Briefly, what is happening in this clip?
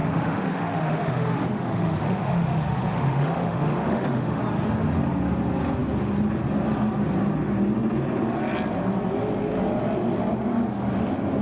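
Several BRISCA F1 stock cars' V8 engines racing, rising and falling in pitch as the cars accelerate down the straights and lift for the turns.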